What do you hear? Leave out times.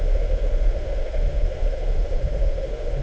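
Muffled underwater ambience picked up by a camera held beneath the sea surface: a steady low rumble with a constant hum running through it.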